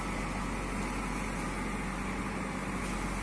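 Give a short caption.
Diesel engine of a JCB 3DX backhoe loader, a Kirloskar build, running steadily under load as the backhoe digs.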